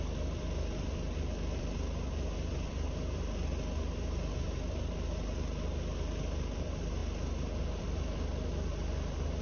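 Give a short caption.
Scania Citywide articulated bus's engine idling while the bus stands, heard inside the passenger cabin as a steady low hum.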